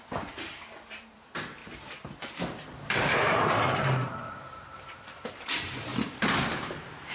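Wooden louvered closet door being moved and shut: light knocks, a scraping, rattling rush lasting about a second halfway through, then two sharp knocks near the end.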